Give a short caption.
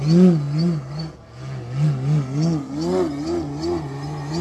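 Extreme Flight Yak 54 110" electric aerobatic RC plane flying: its Dualsky GA8000 motor and 28x12 propeller drone, rising and falling in pitch with the throttle.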